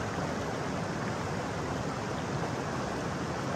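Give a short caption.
Steady, even rush of a flowing creek, mixed with rain falling.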